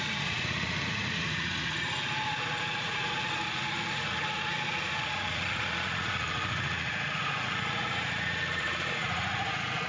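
Cordless drill running with a hole saw, cutting a round hole up into a drywall ceiling: a steady motor whine over the grinding of the saw, sagging slightly lower in pitch near the end.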